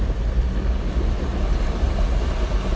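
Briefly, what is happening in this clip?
Jeep Wrangler Unlimited driving along a road covered in shallow floodwater, heard from inside the cab as a steady low rumble of engine and tyres.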